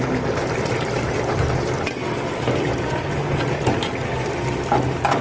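A pot of carrot and orange-juice syrup bubbling at a boil as parboiled rice is tipped in, with a spoon knocking and scraping against the metal pot a few times in the second half.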